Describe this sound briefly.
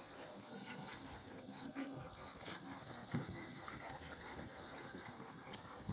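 Cricket chirping.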